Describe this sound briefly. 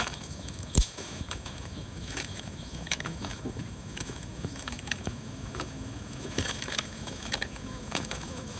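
Scattered sharp clicks and snaps of dry twigs and sticks being handled and laid in a stone fire pit, over a quiet background.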